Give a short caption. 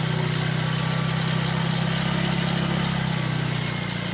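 Yamaha Vega Force single-cylinder four-stroke motorcycle engine running after a top-end rebuild.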